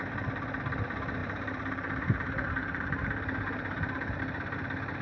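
Tractor diesel engine idling steadily at an even, unchanging pitch. There is a brief low knock about halfway through.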